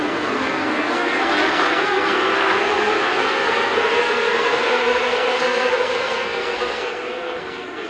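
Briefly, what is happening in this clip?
A field of winged micro sprint cars racing on a dirt oval, their high-revving 600cc motorcycle engines rising and falling in pitch as they go around.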